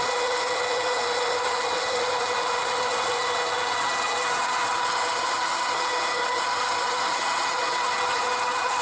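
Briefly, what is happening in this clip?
Rotary tool spinning a short length of 2.85 mm PLA filament against the seam of two 3D-printed parts, friction-welding them: a steady high motor whine with the rub of the filament against the plastic.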